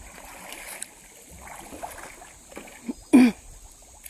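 Shallow river water sloshing and splashing around legs wading and around a floating cage of plastic drums being pushed, with a few small knocks. About three-quarters through comes one short, loud vocal shout, the loudest sound.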